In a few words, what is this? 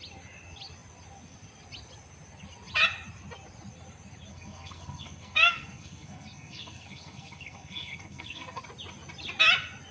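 chicken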